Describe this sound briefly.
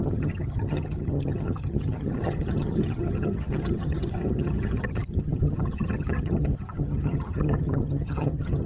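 Choppy sea water slapping and splashing against a small wooden outrigger canoe's hull, with wind buffeting the microphone.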